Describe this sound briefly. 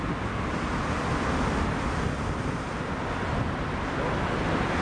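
Steady traffic noise from cars driving through a road tunnel, echoing off the tunnel walls, with heavy low rumble from wind on the microphone of a moving bicycle.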